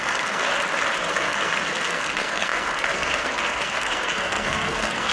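Steady applause from a large room of people clapping.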